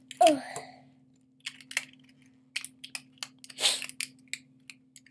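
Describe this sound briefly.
Hands working at a plastic toy canister whose lid won't come open: irregular clicks, scrapes and rustles of plastic.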